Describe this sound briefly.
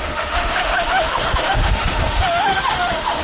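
Vector SR80 Pro RC speedboat running flat out, its 2300kV brushless electric motor on 4S giving a high-pitched whine that rises and falls in pitch as the boat races past.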